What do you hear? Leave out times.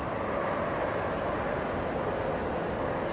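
Steady hubbub of a large indoor show hall: a murmur of voices with dogs barking and yipping in the background.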